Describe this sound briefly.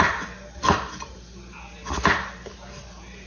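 Knife chopping onions on a cutting board: four slow, separate strokes, the last two close together.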